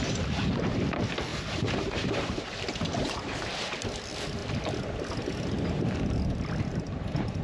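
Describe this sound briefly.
Wind buffeting the microphone on a bass boat over choppy water, with scattered sharp clicks and knocks.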